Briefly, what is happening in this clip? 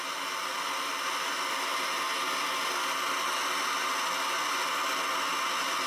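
Hose-fed gas torch burning with a steady hiss, heating a copper water pipe to melt the solder on an elbow joint so it can be pulled apart.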